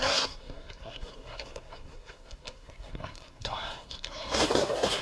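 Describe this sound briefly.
Close-up slurping of noodles from a soupy bowl.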